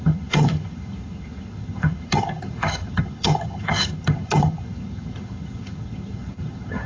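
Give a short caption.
A kitchen knife chops on a plastic cutting board, cutting red chilies and garlic.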